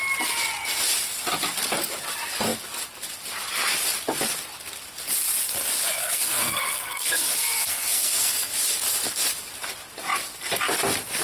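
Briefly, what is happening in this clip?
Wooden pallets and boards being handled and shifted, giving repeated irregular knocks and clatter of wood on wood.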